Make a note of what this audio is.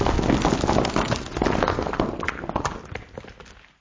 Bricks/Stones/Rocks/Gravel Falling
Rocks, bricks, stones falling, rolling.
Simple mix with minimal cleanup of:
rocks__adamgryu__336023
rockfall2a__alancat__389303
falling-rock__spookymodem__202098
Variations:
break, breaking, brick, bricks, crush, crushing, dirt, dirty, drop, dropping, fall, falling, gravel, noise, noisy, rock, rocks, scatter, scattering, stone, stones